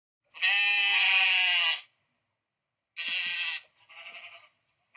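Sheep bleating: one long bleat about half a second in, then several shorter bleats near the end.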